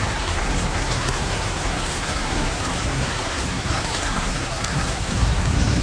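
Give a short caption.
Steady rain falling on a forest, a continuous patter of drops on leaves and wet ground.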